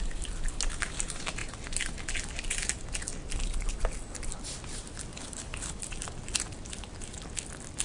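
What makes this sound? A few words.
dog eating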